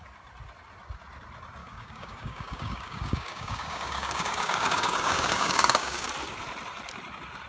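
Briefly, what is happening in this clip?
Model A4 locomotive 60024 'Kingfisher' running past on a garden railway track, its running noise rattling.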